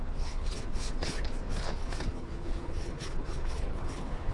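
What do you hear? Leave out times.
Large kitchen knife cutting into a raw beef rib slab on a wooden cutting board.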